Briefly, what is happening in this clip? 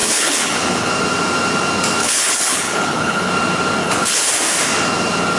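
MIG welder laying short stitch-weld bursts on a steel frame rail end.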